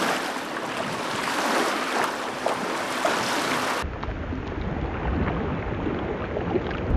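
Wind and small waves washing against the lake shore. About four seconds in, the sound changes to a heavy low rumble of wind buffeting the microphone.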